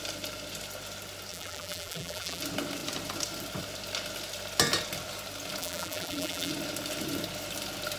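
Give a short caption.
Lumpia (Filipino spring rolls), still a little icy from the freezer, frying in hot oil in a deep stainless-steel pot.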